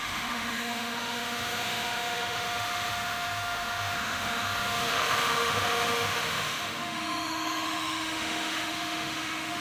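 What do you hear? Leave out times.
Radio-controlled scale model helicopter (a UH-1N / Bell 412 twin Huey) flying with its rotor and drive running steadily, its pitch sweeping and its level rising and falling as it moves close and away.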